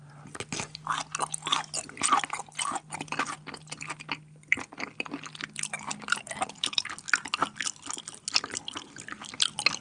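Close-miked wet chewing of a thick piece of raw beef: dense sticky mouth clicks and squishes. A long low hum runs through the first half or so and stops about two-thirds of the way in.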